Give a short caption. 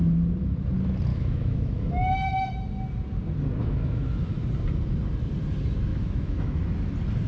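Steam locomotive and its coaches rolling slowly past with a steady low rumble of wheels on the rails.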